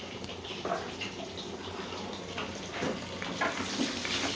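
Potato chunks frying in hot oil in a kadai, a steady sizzle, with a few light clicks and scrapes of a spoon near the end as turmeric is stirred through.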